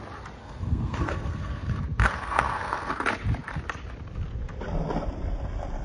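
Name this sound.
skateboard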